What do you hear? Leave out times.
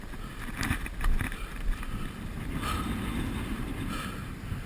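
Wind rumbling on a GoPro microphone, with scattered scrapes and knocks of footsteps and handholds on rock and dry grass as the wearer climbs.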